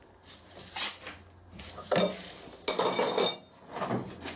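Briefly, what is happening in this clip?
Steel tooling clinking and clattering in short, irregular knocks as a large end mill and its collet are handled, fitted into a milling machine's collet chuck, and the collet nut tightened with a spanner.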